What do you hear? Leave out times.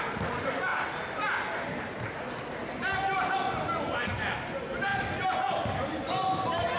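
Basketball bouncing on a hardwood gym floor during play, with voices of players and spectators calling out, echoing in a large hall.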